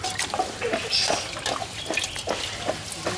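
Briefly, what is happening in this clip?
Hands washing raw chicken pieces in water in a steel bowl: irregular splashes and knocks as the meat is rubbed and dropped back in.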